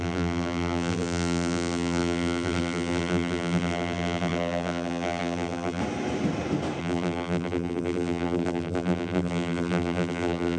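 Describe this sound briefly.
Ex-JR Musashino Line 205 series electric multiple unit passing at close range: a steady rumble of steel wheels on the rails with clickety-clack over the rail joints. A few high, steady whining tones sound above it.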